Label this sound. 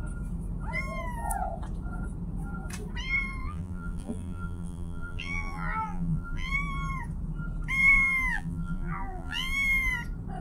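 kitten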